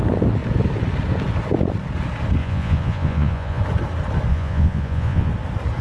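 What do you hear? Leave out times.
Wind buffeting the microphone with a low rumble from riding along a dirt track.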